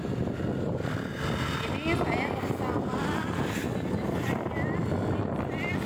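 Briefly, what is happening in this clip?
Steady motorcycle riding noise: the engine running with wind and road noise on the microphone, with a few brief snatches of voice.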